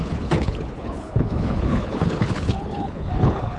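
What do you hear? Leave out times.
Shallow water sloshing and lapping around a plastic fishing kayak as it is pushed off from the shore, with wind on the microphone.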